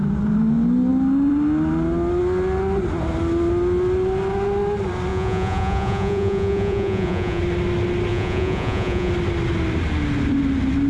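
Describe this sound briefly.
Motorcycle engine running hard on a track lap.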